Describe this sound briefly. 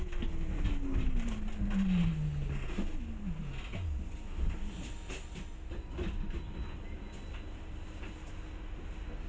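Inside a moving single-deck bus: steady low road rumble and frequent fittings rattling while the bus runs. Later, a whine from the drive falls steadily in pitch as the bus slows, and the overall noise drops.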